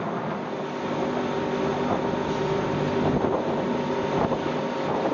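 Pilot boat's engine running steadily under way, a hum holding several steady tones that is strongest in the middle, with wind buffeting the microphone.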